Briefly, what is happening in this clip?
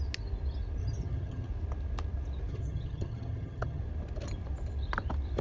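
Scattered light metallic clicks and taps as an aluminium valve cover is handled and set down over the studs onto a motorcycle cylinder head.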